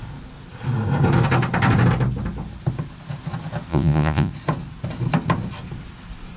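Handling noise as a plastic 7-pin trailer plug and its wiring are pushed into a hole in the truck bed's sheet metal: a rustling stretch early, then a run of sharp clicks and knocks as the plug is turned and seated.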